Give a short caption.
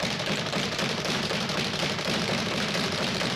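Speed bag hit in a fast, continuous rattle of sharp knocks as the leather bag rebounds off its wooden platform, like pistol shots.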